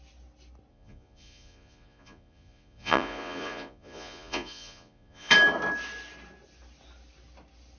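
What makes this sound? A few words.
bedding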